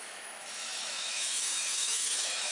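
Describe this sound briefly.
Long knife sawing and scraping through a raw bluefin tuna loin, a rasping noise in long stretches broken by short pauses.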